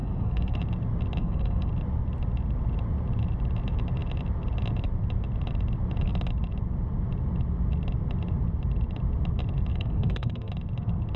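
Steady low rumble of road and engine noise inside a car cruising on a motorway, with a light crackle of small ticks over it.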